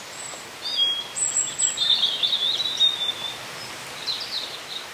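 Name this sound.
songbird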